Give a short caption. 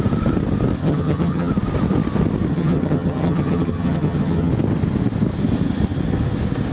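Motorcycle engine running while riding on the road.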